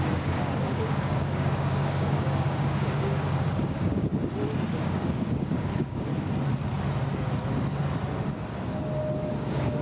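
Steady drone of a large engine running, over the constant rushing hiss of a fire hose stream spraying water onto a burnt semi trailer, with wind on the microphone.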